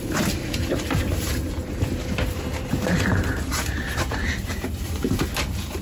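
Goats feeding on hay in a plastic basket: soft rustling of the hay with scattered small clicks and knocks.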